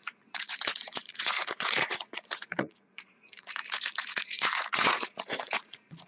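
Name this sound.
card packaging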